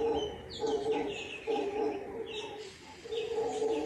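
Mantled howler monkeys roaring, a run of low, hoarse bursts about once a second, with birds chirping in quick falling notes over them.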